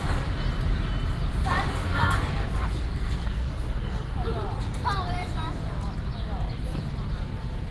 樹德公園, Datong Dist., Taipei City - Walking in the Park
Walking in the Park, Traffic sound, The plane flew through, sound of birds
Taipei City, Taiwan, 9 April 2017, ~17:00